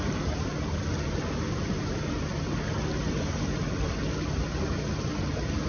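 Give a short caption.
Steady rushing background noise with a low hum underneath; no clear birdsong stands out.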